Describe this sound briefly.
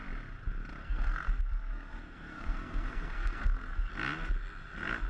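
Motocross bike engine revving up and down as the rider accelerates and shifts around the track, recorded through a helmet camera, with wind buffeting the microphone and frequent sharp knocks from the bike hitting bumps and ruts.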